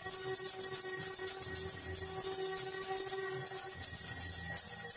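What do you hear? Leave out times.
Temple aarti bells clanging continuously with a steady low drum beat underneath.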